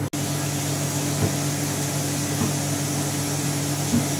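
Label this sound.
microwave oven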